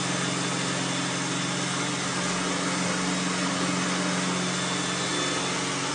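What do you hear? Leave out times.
iRobot Roomba s9+ robot vacuum running: a steady whir of its suction motor and brushes over a low hum.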